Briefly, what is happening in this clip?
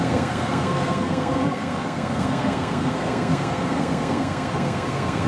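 Breddo LDT 50-gallon stainless-steel liquefier starting up.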